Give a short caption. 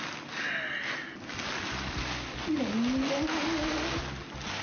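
A plastic poly mailer bag being torn open and crumpled by hand, with dense crinkling and crackling of the plastic as the wrapped items are pulled out.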